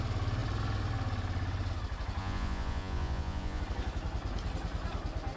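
Royal Enfield Himalayan's 411 cc single-cylinder engine running as the bike is ridden slowly, a steady low pulsing beat.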